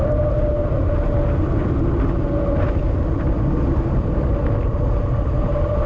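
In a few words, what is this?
wind noise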